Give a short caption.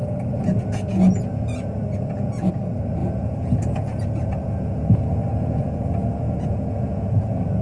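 Wheel loader's diesel engine running steadily, heard from inside the cab, with a whine that wavers slowly in pitch.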